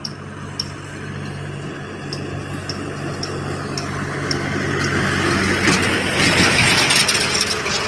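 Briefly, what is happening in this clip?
A farm tractor's diesel engine runs steadily as it passes towing a trailer.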